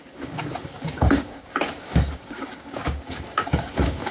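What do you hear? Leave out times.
Handling noises as a filter bag is pulled onto the plastic motor head of a Hart wet/dry shop vac: irregular knocks, taps and rustling of plastic and fabric.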